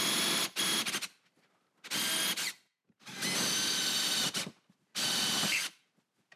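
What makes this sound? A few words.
cordless drill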